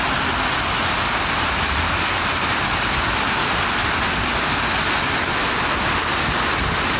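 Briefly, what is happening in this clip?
Steady rushing hiss of a wet city street at night, with low, uneven rumbles of wind on the microphone.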